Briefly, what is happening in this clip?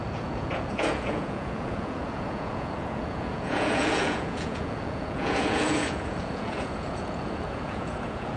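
Steady rumble of semi trucks in a parking lot.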